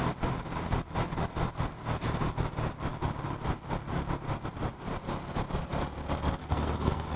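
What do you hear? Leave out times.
Honda motorcycle engine running steadily while riding, under heavy wind noise rushing over the microphone.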